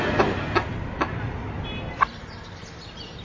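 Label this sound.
room tone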